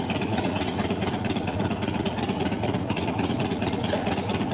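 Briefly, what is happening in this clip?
Motor vehicle engine running steadily with a rough, rapid pulsing rumble.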